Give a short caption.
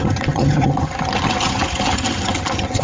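Gym chalk being handled and crunched.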